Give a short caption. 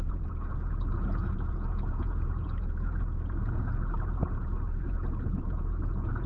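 Steady underwater noise of water circulating in a large aquarium tank, heard through a submerged camera.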